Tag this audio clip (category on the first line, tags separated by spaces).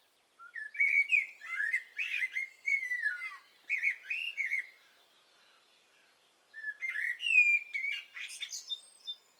Soundscapes > Nature
France Haute-Vienne Birds Blackbird Bird